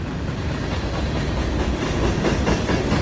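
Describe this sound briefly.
Norfolk Southern freight train's cars rolling past close by: a steady, loud rumble with the clickety-clack of wheels over the rail joints.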